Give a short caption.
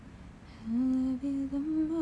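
A woman humming a tune with her lips closed.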